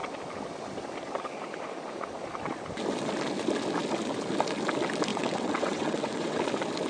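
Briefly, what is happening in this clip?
Geothermal hot spring and mud pools boiling, a steady bubbling and spluttering. The sound changes abruptly at cuts.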